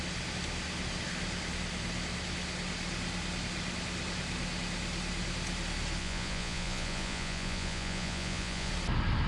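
Car engine idling with the air-conditioning blower running on fan speed 3, heard from inside the cabin as a steady hum. About eight and a half seconds in, it switches abruptly to a louder rush of air.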